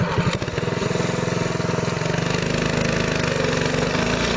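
Predator 212cc single-cylinder four-stroke engine on a minibike launching from low revs at full throttle. The slow putter of separate firing strokes runs together about a second in, and the note climbs steadily as the bike accelerates toward the speed where the stock governor caps it.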